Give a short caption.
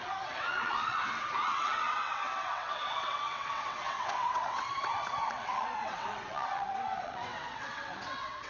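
Players and onlookers shouting during a futsal game, with thuds of the ball being kicked and bouncing on the court floor.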